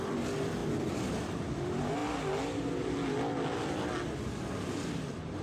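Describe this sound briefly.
A pack of dirt late model race cars with V8 engines racing through a turn. The engines drone continuously and loudly, their pitch rising and falling as cars lift and get back on the throttle.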